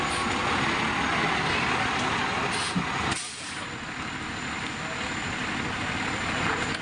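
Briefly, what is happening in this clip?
Fire engine's diesel engine running as it pulls up.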